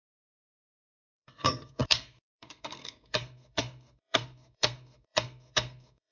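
A quick series of short, sharp hard-plastic clacks, about two a second, beginning about a second in, as 3D-printed plastic gears and parts are set down on a cutting mat one after another.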